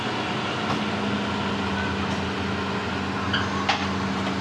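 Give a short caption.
Hitachi Zaxis excavator's diesel engine running steadily, with a dozen or so sharp clanks and knocks scattered through it as the machine is loaded onto a steel flatbed truck deck.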